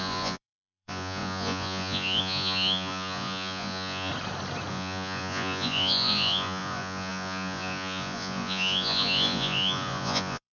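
A small bird singing a short phrase of quick rising chirps, three times a few seconds apart, over a steady background hiss. The sound cuts out completely twice, briefly.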